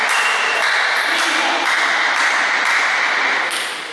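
Table tennis ball clicks, sharp and regular at about two a second, over a steady background hiss.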